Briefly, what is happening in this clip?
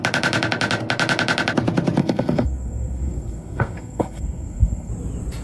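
Chef's knife chopping on a cutting board, each stroke a sharp tap.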